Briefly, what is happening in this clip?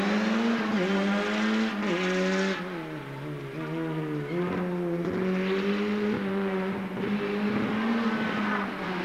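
Rally car engine driven hard on a stage, its note climbing through the revs and dropping again and again as it accelerates, shifts and lifts off.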